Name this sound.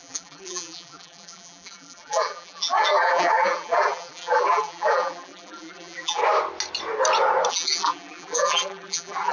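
dog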